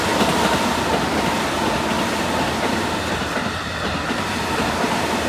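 Keikyu 600 series commuter train passing close by, a loud steady rush of wheels and running gear on the rails. A level-crossing warning bell rings steadily underneath.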